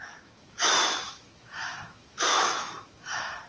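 A woman's mouth-made swimming breaths, puffing air out hard through pursed lips and drawing softer breaths in between, in a steady rhythm about three times over, miming a swimmer's breathing.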